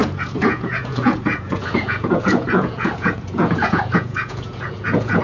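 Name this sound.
duck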